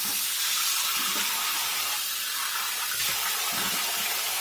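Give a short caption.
Water running steadily from a bathroom sink tap, with irregular splashes as cleanser is rinsed off a face.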